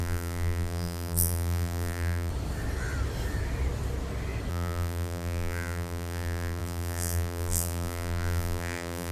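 Crows cawing over and over in short calls, with a steady low rumble underneath and a few sharp clicks.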